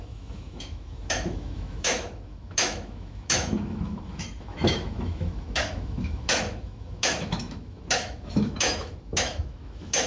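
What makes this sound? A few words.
hand pump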